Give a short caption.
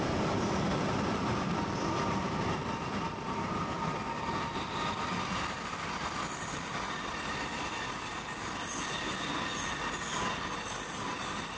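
Shinkansen bullet trains running slowly through a station, with a steady rumble of wheels on rails and motor noise.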